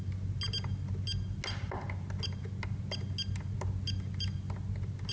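Scroll roller of an Avionic 10-channel RC transmitter being turned, giving a quick irregular run of short, sharp ticks, about three to four a second, as the cursor steps through menu items; one tick about 1.4 s in is louder. A steady low hum runs underneath.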